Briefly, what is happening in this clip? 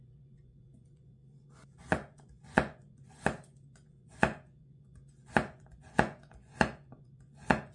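Kitchen knife chopping carrot into matchsticks on a wooden cutting board.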